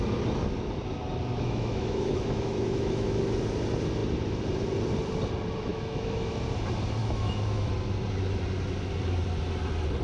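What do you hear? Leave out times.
Motorcycle engine running under way at road speed, its note drifting gently up and down with the throttle, under a steady rush of wind noise.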